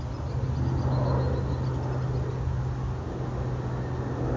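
Steady low engine hum, with faint high chirping in the first couple of seconds.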